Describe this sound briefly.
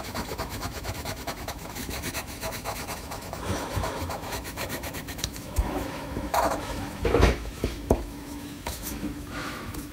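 Black marker scribbling on paper, with quick back-and-forth strokes filling in a solid black area.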